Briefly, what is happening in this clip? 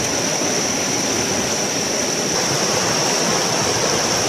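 Fast-flowing, rain-swollen river rushing steadily.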